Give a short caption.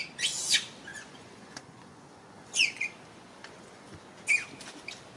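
Infant long-tailed macaque squealing as an adult male grips and handles it: shrill, high cries that fall in pitch, in three bouts.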